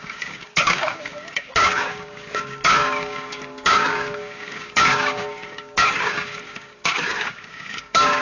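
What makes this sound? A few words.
wok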